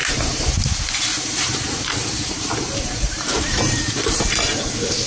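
Scattered crackles and sharp pops over a steady high hiss, with a cluster of louder pops near the start.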